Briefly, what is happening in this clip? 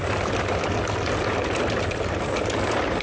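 Plastic toy dump trucks rolling over loose river pebbles, the stones clattering and crunching under the wheels in a continuous dense rattle of small clicks.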